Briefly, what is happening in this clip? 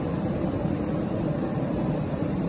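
Cretel crate washing machine running, its water jets spraying inside the wash tunnel as a steady rushing noise.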